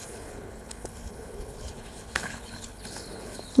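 Insects chirring steadily at a high pitch, with a couple of light clicks in the middle.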